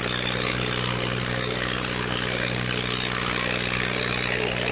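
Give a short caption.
Farmtrac 45 tractor's three-cylinder diesel engine running steadily under heavy load, pulling two disc harrows in tandem through ploughed soil.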